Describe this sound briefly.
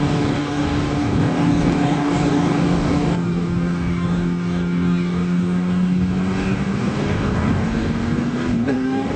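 Kawasaki Ninja sportbike engine running at road speed under heavy wind rush.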